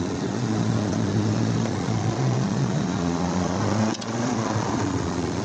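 Steady loud hiss with an engine's low hum underneath, the hum rising a little in pitch about midway, and a brief break about four seconds in.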